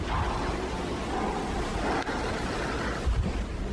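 Steady rushing noise with a deep rumble on a handheld phone's microphone, like wind or handling noise in a large empty concrete space, with a faint tap about two seconds in.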